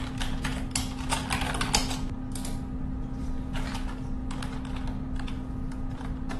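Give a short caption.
Computer keyboard typing in bursts of quick keystrokes with short pauses between them, over a faint steady hum.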